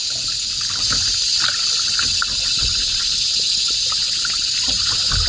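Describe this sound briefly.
Water trickling and lapping around a cedar strip canoe being paddled slowly with a double-blade paddle, with drips and small splashes from the blades and a couple of low thumps. Behind it runs a steady high-pitched insect buzz.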